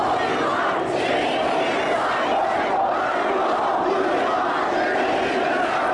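A large marching crowd chanting slogans together: many voices shouting in unison, loud and unbroken.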